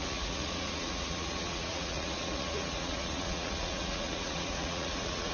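XV361A 10-spindle glass straight-line beveling machine running, a steady mechanical noise with a thin, steady high whine over it.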